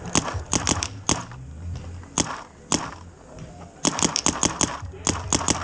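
Paintball markers firing, sharp cracks in single shots and quick pairs, then a rapid string of about seven shots a little after four seconds in and a few more shots near the end.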